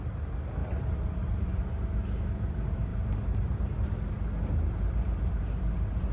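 Steady low mechanical rumble with a faint hum underneath.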